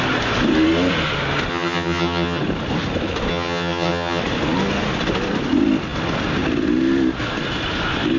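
Dirt bike engine being ridden hard off-road, revving up and down over and over. It is heard from on board the bike.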